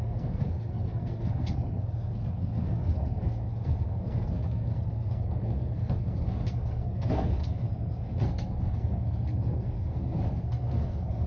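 Boat under way at speed, heard from inside the wheelhouse: the twin Honda 250 hp outboards and the rush of water on the hull give a loud, steady low rumble, with a few brief knocks.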